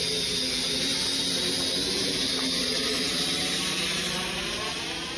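Multirotor drone hovering in flight, its motors and propellers giving a steady hum with several held tones over a rushing hiss.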